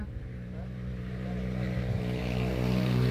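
An engine running at a steady pitch, growing gradually louder as it comes closer, after a brief bit of voice at the start.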